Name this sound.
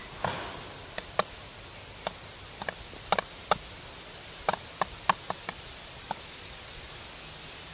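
peacock pecking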